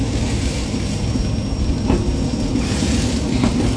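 Oiled bread rolls sizzling on the hot grate of a gas barbecue as they are turned over by hand, with a light knock about two seconds in.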